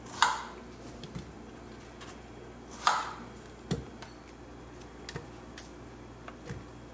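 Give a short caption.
Kitchen food-prep clatter: scattered short knocks and taps of strawberries being cut on a plastic cutting board and dropped, with banana pieces, into a plastic blender cup.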